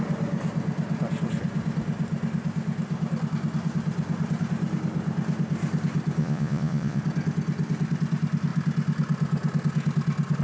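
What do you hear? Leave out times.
Yamaha Mio Sporty scooter's single-cylinder engine idling steadily, with a fast, even pulse.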